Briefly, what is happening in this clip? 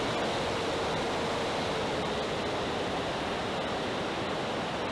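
Steady wind rush over a camera mounted on a FlightLine Spitfire 1600 RC warbird in flight.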